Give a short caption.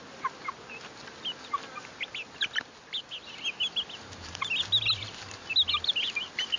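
Young chickens peeping and clucking while they peck at feed from a log trough, a stream of short high chirps.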